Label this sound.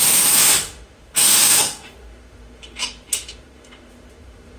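impact wrench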